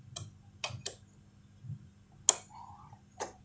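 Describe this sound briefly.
Sharp metal clicks and clinks at irregular intervals as a motorcycle slip-on exhaust's mounting bracket and clamp are fitted by hand.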